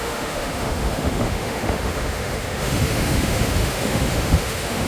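Waterfall and fast-flowing stream rushing steadily, with gusts of wind buffeting the microphone.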